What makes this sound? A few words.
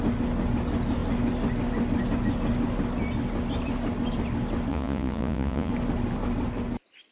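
small motor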